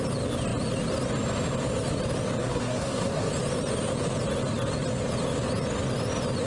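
Steady rush of air around a Grob G103 Twin Astir glider in flight.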